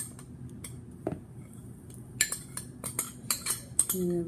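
A metal spoon clinking and scraping against a ceramic bowl: a few scattered taps, then a quick run of clinks from about two and a half seconds in.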